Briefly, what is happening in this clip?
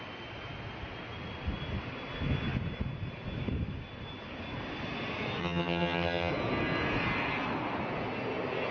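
McDonnell Douglas MD-83's two rear-mounted Pratt & Whitney JT8D turbofans spooling up for takeoff.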